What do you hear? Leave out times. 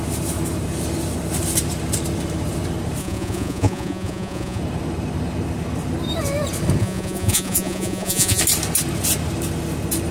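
Semi-truck's diesel engine idling in a steady low hum, heard from inside the cab. Scattered clicks and rustles are on top.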